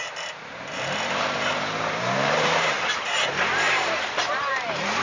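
Jeep Wrangler engine revving up and down in repeated pulls as it crawls over rocks and roots, with tyres grinding over loose rock and dirt as it passes close by.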